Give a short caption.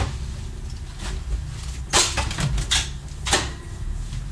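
Diesel engine of a Y1 railcar running as it pulls away, heard from the driver's cab.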